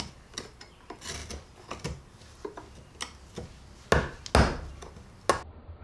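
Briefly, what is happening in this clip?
A wood chisel chopping and paring waste out of a drilled mortise: irregular sharp knocks of steel on wood mixed with scraping of chips, coming in clusters.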